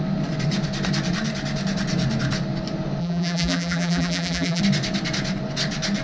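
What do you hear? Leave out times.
Rapid rubbing strokes of hand abrasive finishing on a 3D-printed plastic robot part, in runs broken by short pauses.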